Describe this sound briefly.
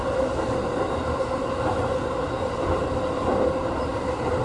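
Interior running noise of a JR East E233 series electric train at speed: rumble of wheels on rail under a steady motor whine.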